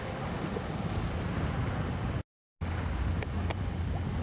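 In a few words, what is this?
wind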